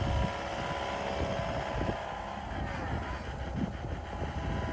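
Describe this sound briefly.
Komatsu PC138US-11 excavator's diesel engine running under hydraulic load as the boom and bucket are worked, with a steady whine over the engine note.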